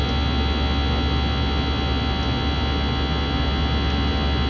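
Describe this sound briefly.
Airbus A321-211's CFM56-5B turbofan engines heard from inside the cabin during the climb after takeoff: a loud, steady low rumble with several steady whining fan tones over it.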